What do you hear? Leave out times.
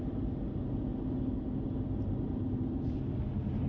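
Steady road noise inside a moving car's cabin at highway speed: tyres on a wet, slushy road and a low engine hum, with a few faint ticks.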